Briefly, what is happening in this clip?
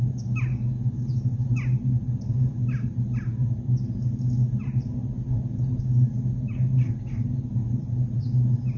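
Birds calling.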